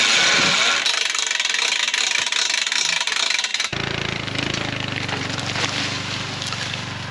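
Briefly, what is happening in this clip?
An ATV (quad) engine running steadily while it drags logs on a small log-hauler trailer through the bush, heard in several cuts. At times a loud rushing noise without the engine hum takes over.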